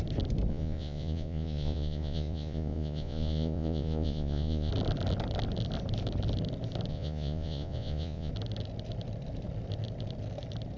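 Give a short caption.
Road bicycle in motion heard from a bike-mounted camera: steady rumble of wind on the microphone and tyres on asphalt.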